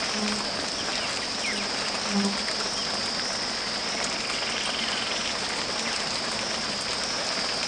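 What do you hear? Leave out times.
Tropical rainforest ambience: a steady, high-pitched chorus of calling animals over an even hiss, with a few faint calls here and there.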